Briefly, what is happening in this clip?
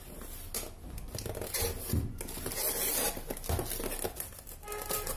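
A cardboard parcel being opened by hand: packing tape and cardboard tearing, with irregular rustles and scrapes.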